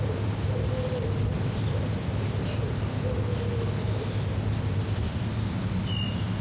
Spring morning atmosphere
When I got up relatively early last Sunday, I took the chance to record the morning soundscape as well....
spring, mood, birds, bird, morning, nature, calm, field-recording, peaceful